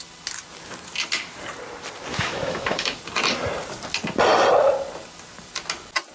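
Scattered small clicks and rustles of hands handling wiring and pushing cable connectors onto a starter motor's terminals, with a longer rustle about four seconds in.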